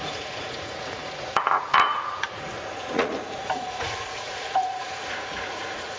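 Sliced onions sizzling in hot oil in an aluminium pressure cooker, a steady frying hiss. A couple of sharp knocks come just under one and a half seconds in, followed by a wooden spatula knocking and scraping as the onions are stirred.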